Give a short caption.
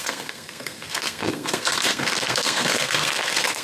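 Clear plastic packaging bag crinkling and rustling in irregular bursts as it is pulled open by hand.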